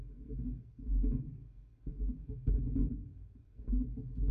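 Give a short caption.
Sculling boat being rowed at a steady, easy rate.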